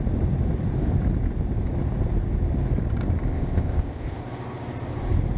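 Outdoor unit of a 2018 Goodman GSZ14 3-ton heat pump running in heat mode: a steady low rumble and rush from the condenser fan and compressor. It eases briefly about four seconds in, then comes back up.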